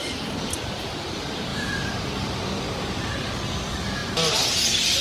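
Steady low background noise with a faint short chirp, then an abrupt jump about four seconds in to caged birds calling over a louder hiss.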